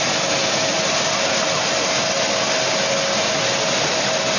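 Steady loud rushing hiss with a faint steady hum running under it, from air-handling machinery serving the parked Airbus A330 MRTT.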